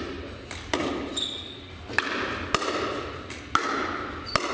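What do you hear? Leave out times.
Pickleball rally.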